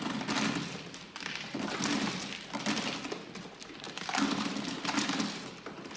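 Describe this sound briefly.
Mahjong tiles clattering as they are swept together and pushed into the centre opening of an automatic mahjong table.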